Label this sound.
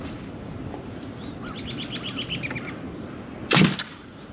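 nail gun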